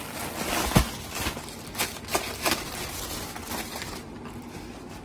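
Rustling and crinkling as a stack of cloth tops is handled, with a few sharp crackles about one, two and two and a half seconds in. It grows quieter near the end.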